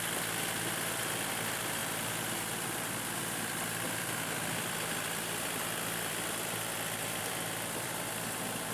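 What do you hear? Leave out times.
Compact Kubota tractor's diesel engine running steadily while it drives a rear rotary tiller through a muddy rice paddy.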